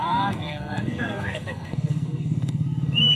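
Players and spectators shouting and calling during a volleyball rally, with a few sharp ball hits and a steady low hum underneath. A brief shrill tone near the end is the loudest moment.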